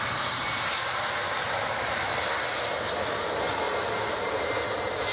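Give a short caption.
Jet airliner engines running steadily.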